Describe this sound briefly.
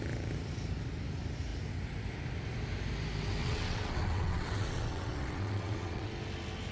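Train running past.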